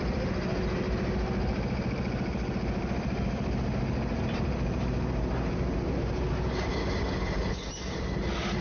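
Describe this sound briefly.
Freight locomotive air horn sounding three blasts of several notes together.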